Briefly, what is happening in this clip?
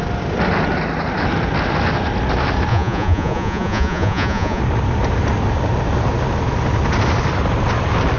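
Go-kart engine running at high revs, heard from a camera mounted on the kart.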